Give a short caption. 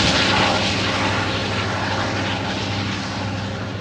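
The rear distributed-power EMD SD70ACe diesel locomotives of an empty coal train moving away, their engines giving a steady low drone over the rolling noise of the train. The sound fades gradually as they recede.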